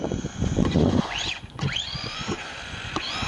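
Electric RC buggy driving on asphalt in throttle bursts: the brushless motor's whine glides up and down in pitch, one sharp rising whine a little before one and a half seconds in, over rough rumbling tyre and drivetrain noise.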